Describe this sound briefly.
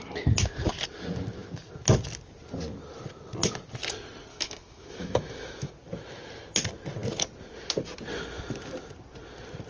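Loose electrical cables being handled and pulled on a bare metal van floor, rustling.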